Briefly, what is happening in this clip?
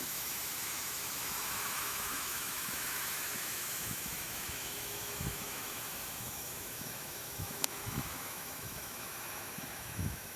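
Steady hiss, with a few soft, low thumps scattered through it.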